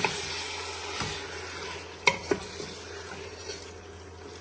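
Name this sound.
frying meat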